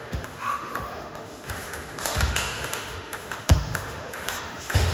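Table tennis rally: the plastic ball clicking sharply off the bats and the table at irregular intervals, about one stroke a second, with one louder knock late on.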